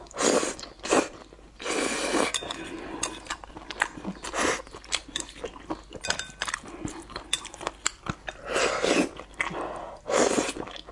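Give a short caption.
Close-miked slurping of noodles in sauce, a series of loud slurps drawn in one after another, with chewing and chopsticks clinking against a ceramic bowl between them.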